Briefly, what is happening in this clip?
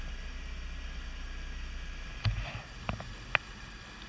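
Jet ski running across the water, a steady low drone with rushing water and wind.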